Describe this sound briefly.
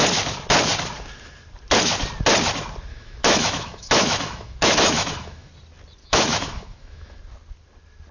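Scoped rifle fired about a dozen times at an uneven pace.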